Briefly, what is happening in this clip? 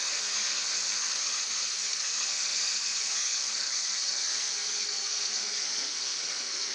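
Electric combination grain mill and maize/rice huller running steadily, a constant machine whir with a strong hiss.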